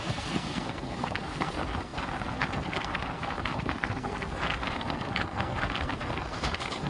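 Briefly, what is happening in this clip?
Moving passenger train heard from its open door: a steady rush of wind buffeting the microphone over the running noise and irregular clatter of the wheels on the track.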